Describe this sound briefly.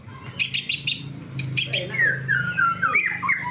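White-rumped shama (murai batu) singing: clear whistled phrases that glide up and down, broken by runs of sharp clicking notes.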